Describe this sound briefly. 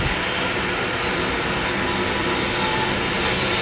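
Steady workshop machine noise.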